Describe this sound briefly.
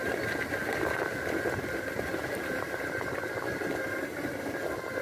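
Electric drive motors of a Magic Mobility Extreme X8 power wheelchair whine steadily at cruising speed, over the crunch and rumble of its tyres on a gravel track, with an occasional knock from a bump.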